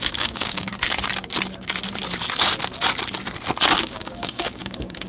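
Shiny foil wrapper of a hockey card pack being torn open and crinkled by hand: a dense, irregular crackling with its loudest crackle about three and a half seconds in, stopping shortly before the end.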